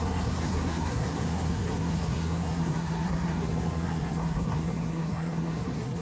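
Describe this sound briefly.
Vintage farm tractor and combine engines running steadily, with machinery working under them.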